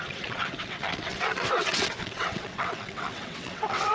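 German shepherd panting as it runs, with a short whine about one and a half seconds in and a louder, wavering whine near the end.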